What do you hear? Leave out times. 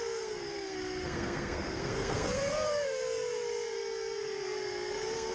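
Small quadcopter's electric motors and propellers whining, heard from the aircraft's own onboard camera.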